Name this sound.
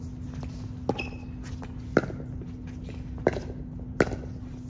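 pickleball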